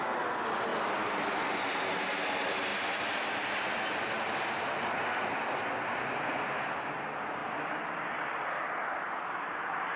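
Four-engined Emirates Airbus A380 jet climbing away overhead at high thrust: a loud, dense jet roar with a thin whine at the start, easing slightly in the second half as it passes.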